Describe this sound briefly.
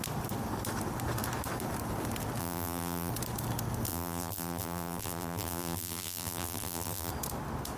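Small campfire of split kindling and twigs crackling, with many irregular sharp snaps throughout, in its early burning stage.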